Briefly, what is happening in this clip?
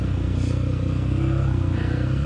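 Off-road motorcycle engine running at fairly steady revs while riding a trail, with small rises and falls in pitch.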